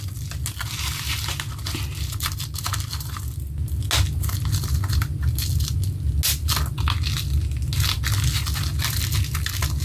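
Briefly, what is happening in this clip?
Plastic bubble wrap crinkling and tearing as it is pulled off a small ink box by hand.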